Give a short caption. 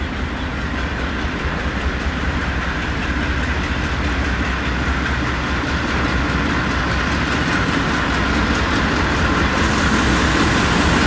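Norfolk Southern freight train approaching and passing, its diesel locomotives rumbling and growing steadily louder, with wheels clicking over the rail joints.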